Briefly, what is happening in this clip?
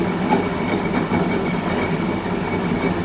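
Front-loading washing machine running with a steady hum and a faint fixed whine.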